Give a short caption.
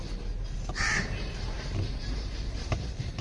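A crow cawing.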